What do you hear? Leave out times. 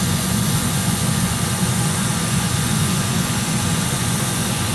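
Steady low hum and hiss of a fan running, with no strokes or changes.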